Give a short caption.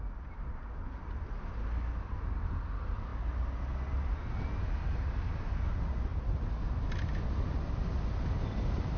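Car driving at low speed.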